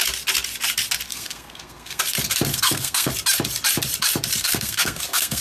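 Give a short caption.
Steel razor blades in a multi-blade holder scraping rapidly back and forth across a granite slab, shaving cured UV-curing repair adhesive down level with the stone.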